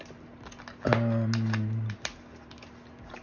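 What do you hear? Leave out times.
A man drinking from a plastic water bottle.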